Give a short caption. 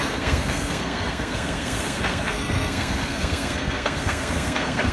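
TTC subway train passing on surface tracks: steady wheel-and-car rumble with repeated clicks of the wheels over the rail.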